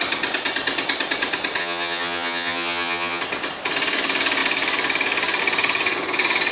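Very low-geared stepper motor driving a home-made toy car through rubber-band belts, stepping with a rapid, even mechanical ticking. About three and a half seconds in, the ticking jumps to a faster, denser rate as the motor's speed is raised by remote.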